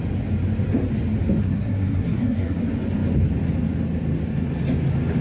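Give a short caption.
Heavy diesel machinery, a crawler excavator and a dump truck, running steadily while the excavator loads the truck.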